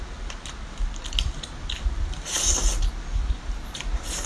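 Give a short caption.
Close-up eating sounds: a person slurping garlic vermicelli and scallop meat off a scallop shell and chewing, with several short hissing slurps and small clicks throughout.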